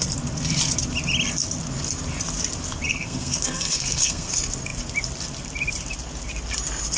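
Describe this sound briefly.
Ducklings peeping faintly now and then.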